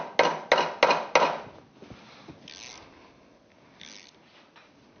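Five quick hammer blows on a steel socket and a quarter-inch Allen bit driven into a stripped Allen-head bolt at the bottom of a motorcycle fork slider, the impacts meant to jar the stuck bolt loose. Short bursts of a ratchet being worked on the socket follow a couple of seconds later.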